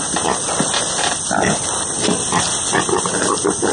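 Pig grunting: a string of short, irregular grunts, about three a second.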